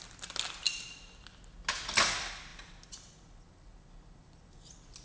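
Hands handling a plastic packet of rubber balloons: a few light clicks and one short rustle about two seconds in, over a steady low electrical hum.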